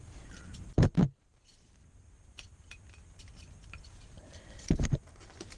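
Metal climbing gear, carabiners and protection on the harness rack, clinking in small scattered ticks as the climber moves. Two loud knocks come about a second in, and another cluster of knocks a little after five seconds.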